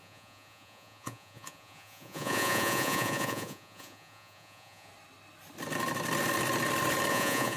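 Sewing machine stitching a folded neck band on burqa cloth in two runs: a short run of about a second and a half, then a longer one of about two seconds, each starting and stopping sharply. Two light clicks come before the first run.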